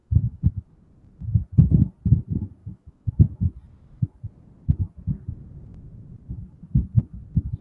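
Irregular soft low thumps with a few sharper clicks, about two to three a second, with a short pause about a second in, heard over a video-call microphone.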